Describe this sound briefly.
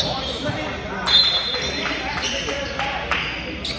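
A basketball game in a gym: a ball bouncing on the hardwood court and players calling out, echoing in the large hall.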